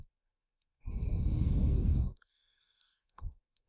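A long breath let out into a close microphone, lasting over a second, with a short low thump just before it and a few small clicks near the end.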